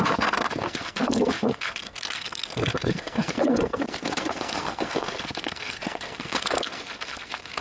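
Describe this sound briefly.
A small trowel scraping and slapping wet concrete, working it into a hole to make a concrete bed, in irregular scrapes, taps and wet slaps.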